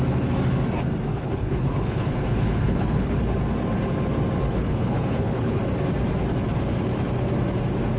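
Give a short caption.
Semi truck's diesel engine running steadily, heard from inside the cab over road noise.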